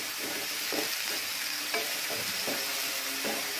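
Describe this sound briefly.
Chopped onions frying in hot oil in a steel pan, sizzling steadily, while a wooden spatula stirs and scrapes them across the pan in quick repeated strokes. This is the sautéing stage, softening the onions for a masala.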